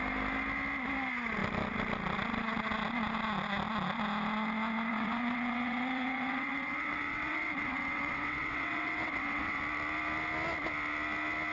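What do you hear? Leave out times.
Radical SR4 race car engine heard from the cockpit at speed.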